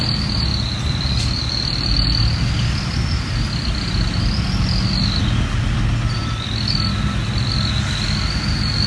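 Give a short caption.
Heavy diesel engines of a Hyundai dump truck and a bulldozer running steadily while the truck's raised bed tips its load of dirt. A high insect buzz rises and falls in pitch over the engines, fading out at times.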